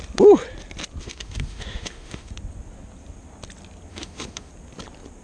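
A short vocal grunt about half a second in, then scattered light knocks and taps as a rainbow trout is landed in a landing net beside a kayak.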